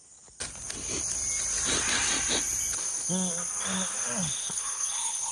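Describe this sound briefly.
Jungle ambience.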